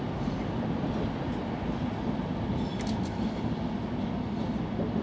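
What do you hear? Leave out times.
Passenger train coaches rolling slowly past as the train pulls into a station: a steady rumble of wheels on rail with a low hum.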